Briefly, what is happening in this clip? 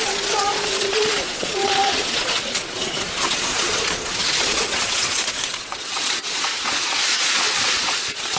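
Dry reed strips and stalks rustling and crackling in irregular bursts as they are woven and handled.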